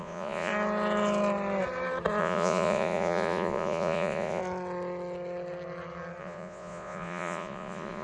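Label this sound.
race car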